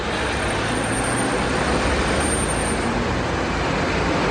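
Steady rushing rumble of vehicle noise with a low hum and a faint high whine in the first few seconds, cutting off abruptly at the end.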